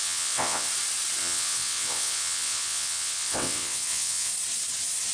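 Prawns and onions sizzling steadily in a hot wok as freshly added soy sauce cooks off, with two short scrapes about three seconds apart.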